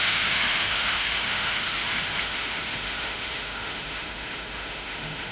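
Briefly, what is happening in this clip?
Wet chili paste sizzling hard as it hits hot oil in a stainless-steel wok and is stirred with a wooden spatula.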